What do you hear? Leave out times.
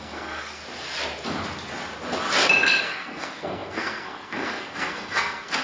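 Irregular knocks, taps and scraping of a spirit level and corner straightedge being pressed, shifted and tapped against a freshly plastered wall corner while it is set plumb.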